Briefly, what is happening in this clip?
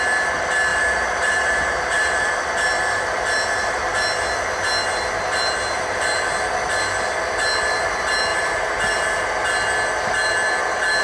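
Model train running: a steady high whine with a regular clicking that swells and fades in a rhythm, as of wheels rolling over track joints.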